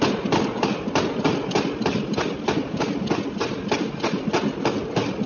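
Power forging hammer striking a red-hot steel ring in quick, even blows, about four to five a second, over the steady low rumble of the machine.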